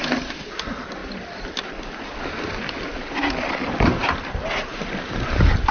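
Mountain bike rolling and hopping over slickrock: tyre noise, rattling of the bike and wind on the microphone, with sharp knocks about three and a half seconds in and again near the end.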